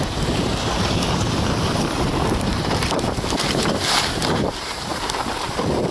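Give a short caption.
Wind buffeting the microphone of a camera carried by a moving snowboarder, with the hiss of the snowboard sliding and scraping over packed snow.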